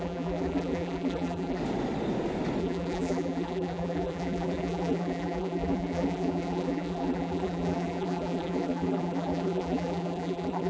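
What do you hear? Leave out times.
Subway train running through the station.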